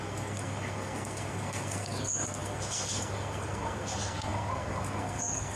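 An Australian magpie flapping its wings as it hangs from a peg on a clothesline, with two short high squeaks and a sharp click.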